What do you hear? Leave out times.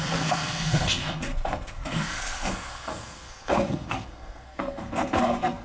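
Power saw on a wine-barrel cutting rig cutting through the barrel's wooden staves as the barrel is turned against the blade.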